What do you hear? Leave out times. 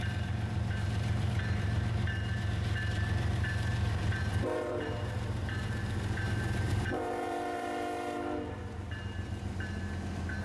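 Canadian Pacific GE diesel locomotives passing with a steady, loud engine drone as they haul a double-stack container train.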